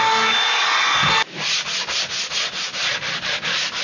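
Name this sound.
hand sanding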